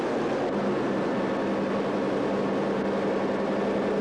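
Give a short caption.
Steady machine noise.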